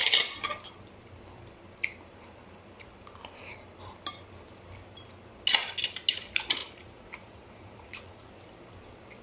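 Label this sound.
spoon on bowl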